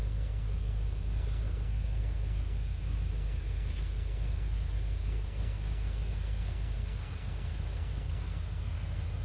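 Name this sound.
truck engine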